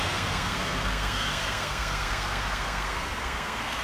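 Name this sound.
traffic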